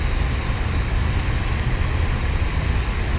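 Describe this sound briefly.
Steady low outdoor rumble with no distinct source.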